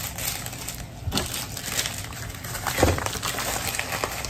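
Plastic packaging crinkling and rustling as it is handled, with a few sharper crackles about one and a half seconds in and about three seconds in.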